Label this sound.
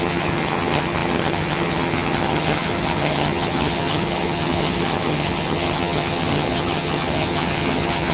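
waterfall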